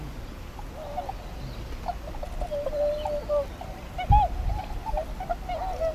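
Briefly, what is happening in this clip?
Waterfowl calling: a steady run of short, overlapping honking calls.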